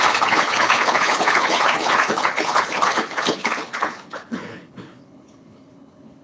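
Audience applause: many people clapping, tapering off and dying away about four and a half seconds in.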